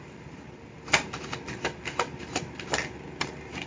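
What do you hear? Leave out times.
A deck of tarot cards being shuffled by hand.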